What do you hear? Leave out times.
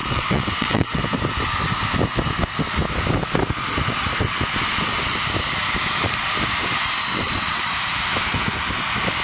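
Boeing 747-400 freighter's four turbofan engines running steadily at low power as the jet moves along the runway to line up for takeoff, a dense jet rush with a high, steady fan whine over it.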